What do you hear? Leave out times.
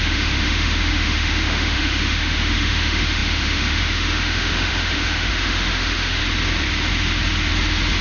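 Robin DR400 light aircraft's piston engine and propeller droning steadily, heard inside the cockpit, on final approach to land. A few faint brief clicks sound over the drone.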